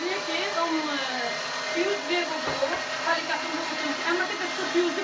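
Geepas electric meat grinder running steadily: a constant motor hum with several steady tones.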